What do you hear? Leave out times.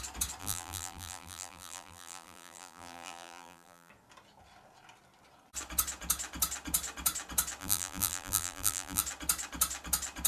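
Small single-cylinder model diesel engine (20 mm bore, 40 mm stroke) beating under load. Right after its safety valve opens.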